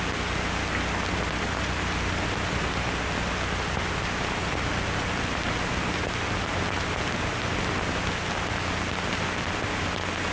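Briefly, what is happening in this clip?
Steady hiss with scattered faint ticks over a low, steady electrical hum.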